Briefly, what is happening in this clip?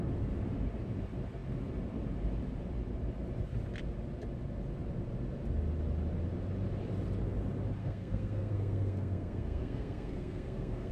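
Car driving, heard from inside the cabin: a steady engine hum under tyre noise on a wet road.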